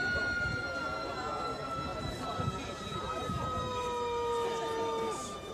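Whistling rockets from a daytime fireworks battery. A long, high whistle with overtones slides slowly down in pitch and fades. Near the end, a second, lower whistle joins briefly and cuts off suddenly.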